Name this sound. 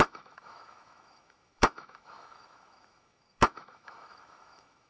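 gunshot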